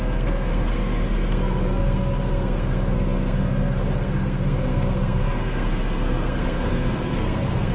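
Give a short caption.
Valtra N91 tractor's diesel engine running steadily under load while ploughing, heard from inside the cab.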